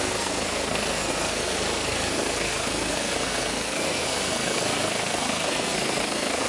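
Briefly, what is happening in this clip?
Twin-turbine Eurocopter EC135 helicopter with a Fenestron tail rotor running on the ground with its main rotor turning, a steady loud rush of rotor and turbine noise with a thin high whine held over it.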